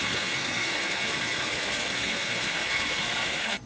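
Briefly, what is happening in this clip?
Metal lathe running with its chuck spinning.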